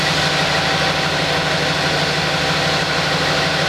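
School bus engine idling steadily, a constant low hum.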